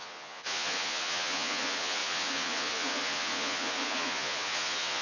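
Loud, steady rush of falling water, cutting in suddenly just over half a second in and holding evenly.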